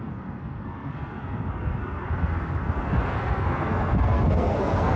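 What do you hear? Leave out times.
A pickup truck passing close at highway speed.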